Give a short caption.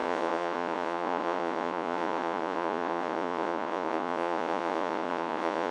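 Steady in-cabin tyre and engine noise of a car with a 1.9 diesel engine cruising along an open road, the level unchanging throughout.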